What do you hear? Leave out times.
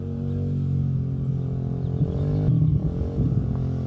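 Apollo ADR110-2 110cc pit bike's single-cylinder four-stroke engine running as it is ridden, its pitch rising and falling with the throttle.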